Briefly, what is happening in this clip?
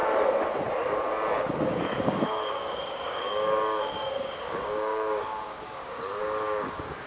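Rhaetian Railway electric train running past, its locomotive giving a steady whine over a low rumble from the wheels.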